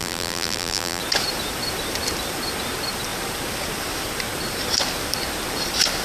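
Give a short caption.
Pocket knife blade cutting into a stick of ash wood: short, sharp cuts as shavings are carved off, five louder ones spread unevenly with fainter ones between.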